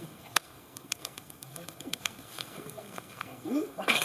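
Scattered sharp clicks and taps, the loudest about half a second in, over faint bird calls. A short rising vocal sound comes near the end.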